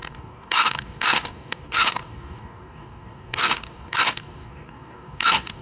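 Battery-powered HK MP7 airsoft gun firing single shots, each a short sharp report: three in quick succession about half a second apart, then two more, then one near the end.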